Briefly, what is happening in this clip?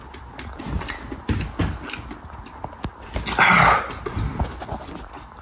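A man breathing hard in pain from extremely hot Carolina Reaper chicken. Three loud, breathy huffs and sniffs come through.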